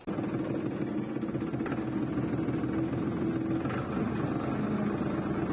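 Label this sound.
small motor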